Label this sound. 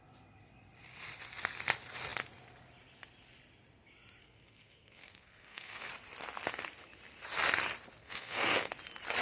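footsteps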